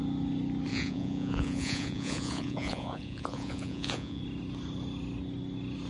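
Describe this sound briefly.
A steady low hum runs throughout, with faint voices and a few scattered clicks and knocks.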